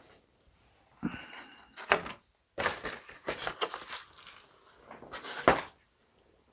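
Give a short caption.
Scattered clicks, rattles and knocks from handling a clear plastic compartment box of small model-ship parts, as single-hole rigging blocks are picked out and the box is moved aside.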